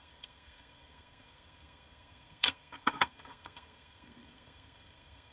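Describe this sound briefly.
Light clicks and taps of hands handling a glass bottle of liquid cement with a plastic screw cap and a plastic model-kit fuselage. They come in three short clusters.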